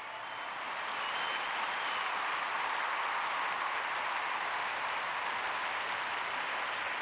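Studio audience applauding: dense clapping that swells over the first couple of seconds, then holds steady.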